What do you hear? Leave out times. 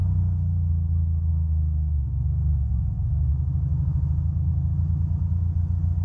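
2006 Ducati Monster 620's air-cooled L-twin engine running as the bike is ridden, heard loud and steady from the rider's position. The engine note dips briefly and recovers a few times.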